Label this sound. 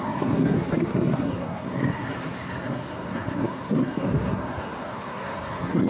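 wind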